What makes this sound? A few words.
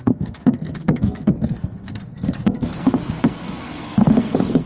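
ratchet wrench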